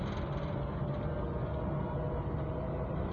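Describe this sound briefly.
Copenhagen Metro train running through a tunnel, heard from inside the car: a steady low rumble of wheels on rail with a motor whine that slowly rises in pitch.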